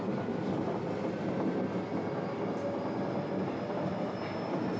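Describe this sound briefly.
Osaka Metro 10A series train with Hitachi IGBT-VVVF traction control running between stations, heard from inside the car: steady wheel and track noise with a faint high whine slowly rising in pitch.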